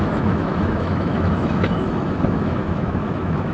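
Steady road, tyre and engine noise from inside a moving car's cabin, an even rumble and hiss.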